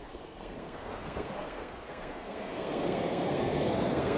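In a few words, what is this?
ocean waves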